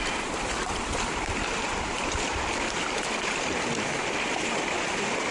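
Shallow river flowing over stones and riffles: a steady rush of running water, with a few faint ticks.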